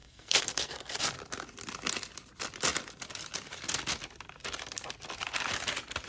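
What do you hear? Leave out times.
Paper treat bag and its thin inner wrapping rustling and crinkling as they are unsealed and opened by hand.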